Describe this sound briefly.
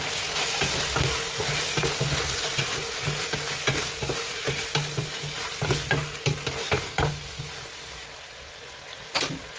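Chicken pieces with onion and tomato sizzling in a stainless steel pot, stirred with a metal spoon that knocks against the pot now and then.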